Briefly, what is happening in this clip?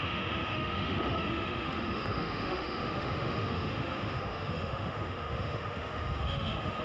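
Heavy diesel excavators running steadily under load while digging and loading a dump truck. A constant high whine sits over the low engine noise.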